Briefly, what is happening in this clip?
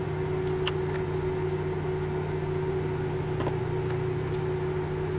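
Steady low background hum with a faint held tone. Over it come scattered light clicks and taps, about eight in all, as hands handle a plastic Logitech G502 Hero mouse and its cable and work at its underside with a small tool.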